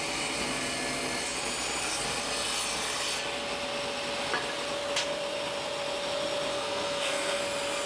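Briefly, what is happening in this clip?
A Total TS5152542 10-inch table saw starts up and runs with a steady whine, its blade ripping a pine board lengthwise into a 5 cm strip; the cutting noise shifts a few times as the board is fed through.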